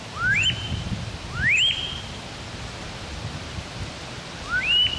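Wood duck squealing calls: three rising squeals, each climbing steeply and then held briefly at the top, about half a second in, one and a half seconds in and about four and a half seconds in, over a low steady rumble.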